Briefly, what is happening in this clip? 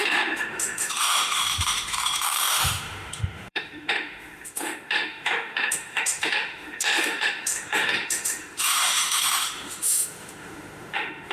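Glass marbles rolling and clattering down zigzag wooden tracks, clicking against the wood and against each other, and dropping into a plastic toy truck's bin.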